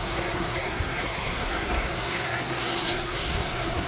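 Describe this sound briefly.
Outdoor ambience of steady hiss and a low steady hum, with faint, scattered chirps of small birds in the distance.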